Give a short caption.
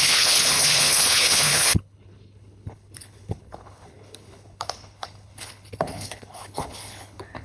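Two T-bone steaks sizzling loudly in a hot frying pan, with a few sharp metallic clicks.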